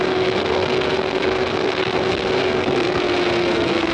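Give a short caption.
2015 Yamaha R3's parallel-twin engine running hard at track speed under heavy wind rush over the microphone.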